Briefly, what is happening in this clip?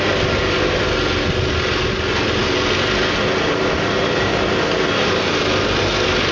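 Two-stage snow blower's engine running steadily while it throws snow.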